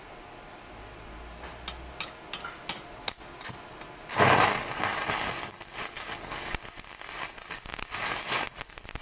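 Stick (arc) welding on mild-steel rebar: a run of sharp clicks as the electrode is struck against the steel, then the arc catches about three and a half seconds in and crackles for about five seconds before cutting off.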